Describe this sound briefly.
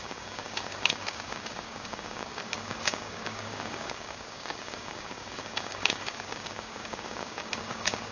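Steady rain pattering on a tent roof.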